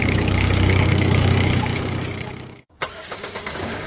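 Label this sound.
car engine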